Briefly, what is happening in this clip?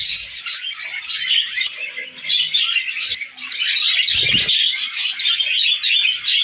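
Budgerigars chattering and warbling without a break, a dense run of fast chirps and twitters.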